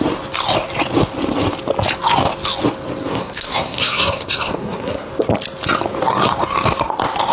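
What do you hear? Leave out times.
A person biting and chewing mouthfuls of freezer frost, a dense run of crisp crunches that keeps up throughout.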